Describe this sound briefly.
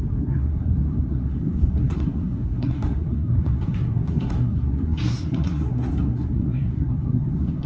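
Steady low room rumble with many scattered small clicks spread irregularly through it.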